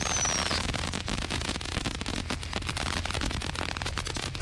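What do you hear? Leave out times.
Fireworks and firecrackers crackling and popping rapidly.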